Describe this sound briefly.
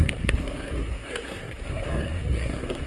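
Mountain bike ridden along a dirt trail: an uneven rumble of knobby tyres on dirt and the bike rattling over the ground, mixed with wind on the microphone.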